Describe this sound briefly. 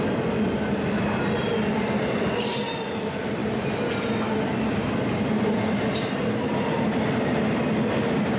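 Double-stack intermodal well cars rolling past close by: a steady, loud rumble of steel wheels on rail with clickety-clack over the rail joints. Three brief high-pitched screeches from the wheels stand out.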